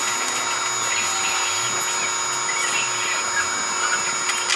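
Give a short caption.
Steady electrical hum and whine made of several fixed tones.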